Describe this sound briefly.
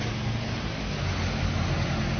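Street traffic with a vehicle's engine running close by, a steady low rumble.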